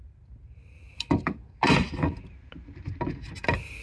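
Hard plastic clicking and knocking as a Native Manta Ray 13 kayak's rudder control handle is turned and handled: a quiet first second, then a string of sharp separate knocks, the loudest about halfway through.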